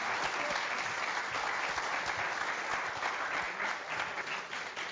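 Studio audience applauding, a dense steady clapping that eases off a little near the end.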